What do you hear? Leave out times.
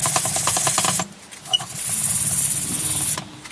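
Electric drill spinning an abrasive sanding wheel against a stainless steel exhaust header to take the rust off.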